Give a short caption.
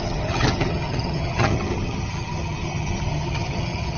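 Diesel engine of a JCB tracked excavator running steadily under load, with scattered knocks and clanks as the arm and bucket dig into soil and vegetation.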